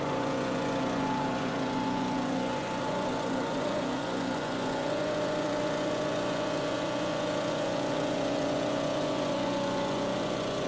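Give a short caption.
Small gasoline engine of a pressure washer running steadily under load, over the hiss of water spraying from the spinning nozzles of a 16.5-inch rotary surface cleaner pushed across wooden deck boards.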